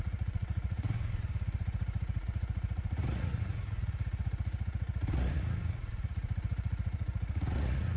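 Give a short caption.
Honda Rebel 250's single-cylinder engine idling at about 1,400 rpm and revved in a string of short throttle blips, each rising and falling back to idle, the later ones going higher.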